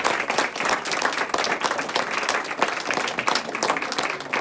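A small crowd applauding, many overlapping hand claps that thin out near the end.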